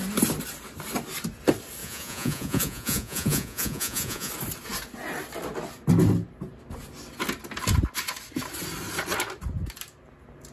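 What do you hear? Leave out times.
Polystyrene foam packing end caps scraping and rubbing against each other and against a cardboard box as they are pulled free, with a few sharp knocks.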